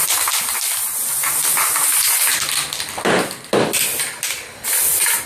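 Aerosol spray can of clear coat hissing in repeated bursts as it is sprayed over a painting, with two louder blasts a little past halfway.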